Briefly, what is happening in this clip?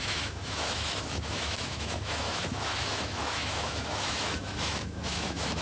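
Long fingernails scratching and rubbing through the pile of a fluffy shag rug.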